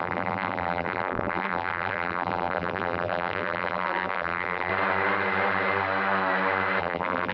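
FPV drone's electric motors and propellers running with a steady, wavering whine. A brief loud thump comes about a second in.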